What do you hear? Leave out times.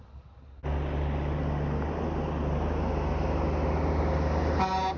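Truck air horns blowing, one blast at a time.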